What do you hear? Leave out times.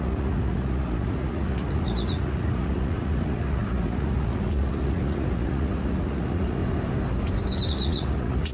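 Birds chirping.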